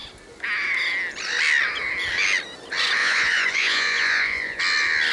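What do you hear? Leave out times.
A flock of birds calling: a quick, overlapping series of short, raspy calls from many birds at once, never pausing for long.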